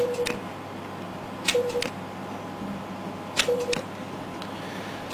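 INTRAcel microneedle radio-frequency handpiece firing three shots, each a sharp click, a short low beep and a second click, repeated every couple of seconds. The sound cuts off abruptly near the end.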